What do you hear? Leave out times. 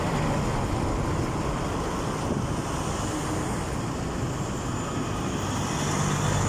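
Road traffic: a steady rush of tyres and engines.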